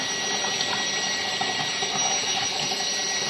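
A steady, water-like rushing hiss with a faint thin high tone through it.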